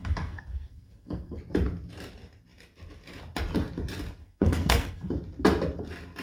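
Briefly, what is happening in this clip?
Irregular clunks, knocks and scraping of metal clutch-pulley plates and a rubber drive belt being handled. The scooter's clutch pulley is pried apart and turned by hand while the new belt is forced down between the plates to seat it.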